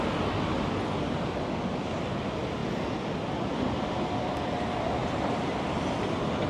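Steady outdoor city noise of traffic, an even rush without distinct events.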